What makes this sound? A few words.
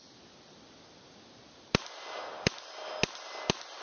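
pistol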